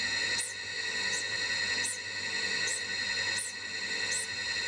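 Surface grinder running, its wheel grinding the flank of a high-speed steel Acme thread-cutting tool: a steady high whine with a short hiss recurring about every three-quarters of a second as the tool passes under the wheel.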